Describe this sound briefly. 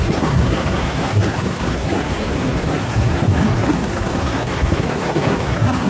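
Steady rushing wind and road noise from a car driving along a road.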